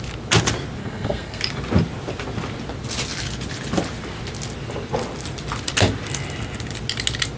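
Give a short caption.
Scattered crinkling, rustling and small clicks of trading-card packaging being handled on a table, with a few sharper taps.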